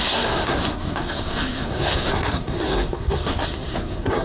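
Paper rustling and crackling as the pages of a Gunpla model kit's instruction manual are handled and turned, a string of short irregular rustles with a few sharper clicks.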